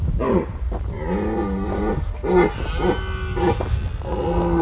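Red deer stag roaring in the rut: several drawn-out, moaning roars in a row, the first the longest at about two seconds.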